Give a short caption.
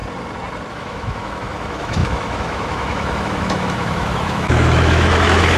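Road and wind noise while riding a motorcycle.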